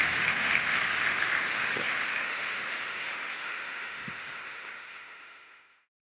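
Audience applauding. The clapping fades gradually over the last few seconds and stops about five and a half seconds in.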